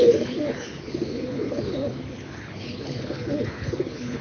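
A flock of domestic high-flyer pigeons cooing, several calls overlapping, with the loudest coo right at the start.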